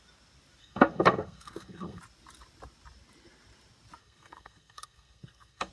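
Light clicks and rattles of hands working wires and plastic connectors on a mower engine, with a sharp click near the end. A brief, loud vocal sound comes about half a second in.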